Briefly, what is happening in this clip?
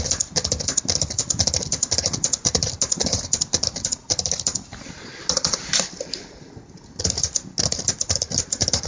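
Typing on a Dell Latitude E7440 laptop keyboard.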